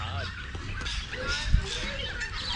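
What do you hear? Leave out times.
Many birds chirping and calling together in a busy chorus.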